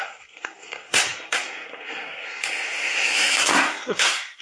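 Volcano fountain firework (mercon) spraying sparks with a rushing hiss that builds toward the end, broken by about five sharp cracks.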